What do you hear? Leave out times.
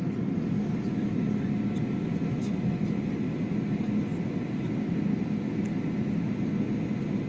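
Cabin noise of a Webjet Boeing 737 on landing approach: the engines and airflow make a steady low drone with a few faint steady tones above it.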